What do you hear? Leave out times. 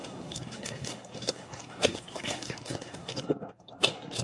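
Metal clinking and scraping of a wrench and socket working a car wheel's lug nuts as the wheel is loosened.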